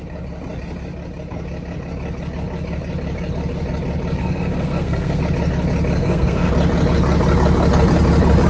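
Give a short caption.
Diesel engine of a lattice-boom crane running steadily.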